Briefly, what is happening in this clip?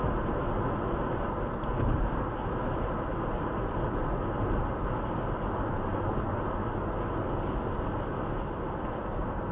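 Steady road noise of a vehicle cruising at freeway speed, tyres and wind running evenly.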